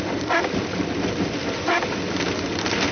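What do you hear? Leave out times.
Inside a Suzuki Swift's cabin driving in heavy rain: steady engine and tyre hum.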